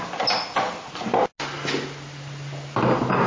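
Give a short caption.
Hand work on a wooden vise.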